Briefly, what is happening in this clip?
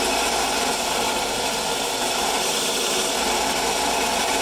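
Benchtop drill press motor running steadily while its bit bores holes through a wooden picture frame.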